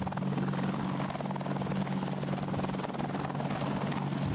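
AH-64 Apache attack helicopter at takeoff and low hover: its twin turboshaft engines and rotor running, a fast, even rotor beat over a steady low hum.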